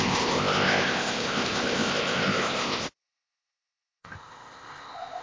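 Whitewater rapids of the river rushing loudly and steadily. About three seconds in it cuts off to a second of silence, then comes back much quieter with a soft thump.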